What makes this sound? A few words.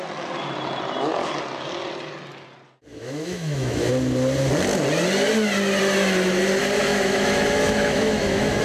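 race car engine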